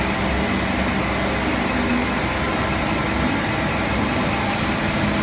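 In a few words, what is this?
tattoo laser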